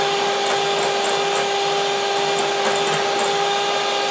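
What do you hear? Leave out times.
Electric hand mixer running at a steady speed, a constant motor whine, its beaters whisking eggs and sugar in a glass bowl.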